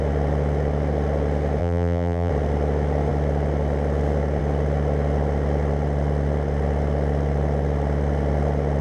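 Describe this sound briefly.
Zetor 10145 tractor's diesel engine running steadily at road speed while towing a loaded 8 m³ slurry tanker, a constant loud drone with no change in revs.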